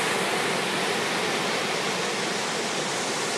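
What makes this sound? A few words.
ocean waves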